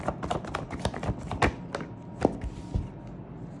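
Tarot cards being shuffled and handled: a quick, irregular run of light flicks and snaps that thins out after about two and a half seconds.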